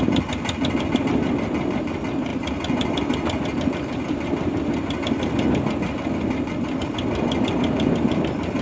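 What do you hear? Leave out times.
Small fishing boat's engine running steadily at idle, a constant low drone with a faint fast ticking over it.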